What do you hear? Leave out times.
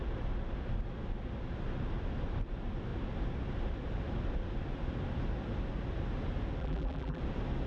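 Tesla Model S P85D's dual electric motors under full acceleration from a standstill, heard inside the cabin. A few sharp knocks come at the launch.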